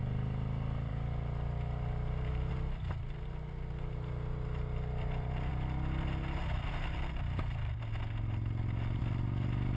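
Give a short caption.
Victory motorcycle's V-twin engine running under way, heard from the bike itself with wind rush.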